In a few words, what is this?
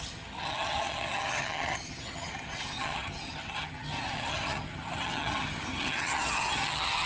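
toy car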